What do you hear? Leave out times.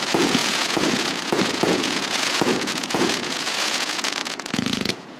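A 100-shot, 1.5-inch consumer fireworks cake (РС9530 "КПСС") firing: quick runs of sharp launch reports, with the stars bursting into long stretches of dense crackling.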